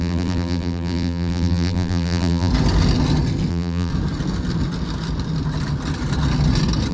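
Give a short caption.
Cable-car cabin running along its steel cables: a continuous mechanical rumble that swells a little and eases off now and then.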